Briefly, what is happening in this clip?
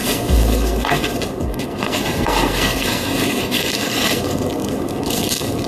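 Cardboard box and plastic packaging being handled: plastic crinkling and cardboard scraping.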